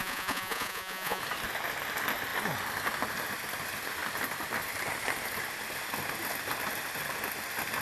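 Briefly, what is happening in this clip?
A heavy hailstorm mixed with rain: a steady hiss thick with small clicking impacts of hailstones on the bus shelter roof and the pavement.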